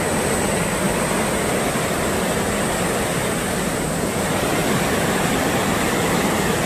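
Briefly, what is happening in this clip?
Mountain stream rushing over rocks and small rapids: a steady, even noise of fast-flowing water.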